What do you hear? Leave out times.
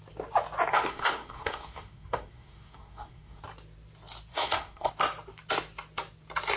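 Clear glitter slime with foam beads being handled and squeezed by hand, giving a run of sharp, irregular wet crackles and pops.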